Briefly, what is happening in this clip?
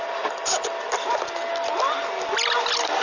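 Scattered metal clicks, taps and short squeaks from hand tools and steel plates, washers and nuts being handled and adjusted on a threaded-rod press set up to push a rubber differential mount into its housing.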